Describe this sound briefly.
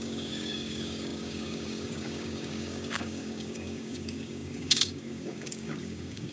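A motor running steadily, a low hum with several constant tones.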